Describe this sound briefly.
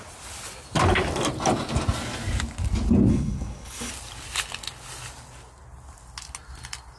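The steel cab door of a 1950 Ford F1 pickup being worked open.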